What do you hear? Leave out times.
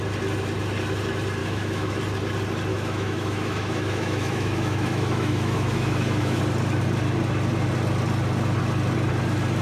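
Round stainless-steel vibratory flour sifter running, its motor and shaking sieve giving a steady low hum.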